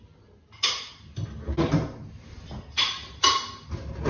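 Sharp knocks and clatters of a ceiling fluorescent fixture being handled and its T8 tubes taken out, starting about a second in, the loudest knock at the very end.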